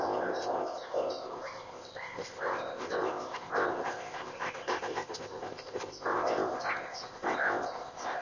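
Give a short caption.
Large dogs, Leonbergers among them, barking in play, in about six bouts of rapid barks with short pauses between them.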